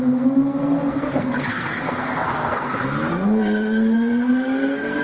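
BMW 3 Series (E36) saloon spinning its rear tyres in a drift, with the tyres squealing over the engine at high revs. The engine pitch climbs about two and a half seconds in.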